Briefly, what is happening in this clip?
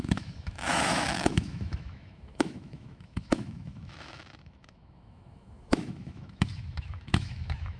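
Aerial fireworks going off.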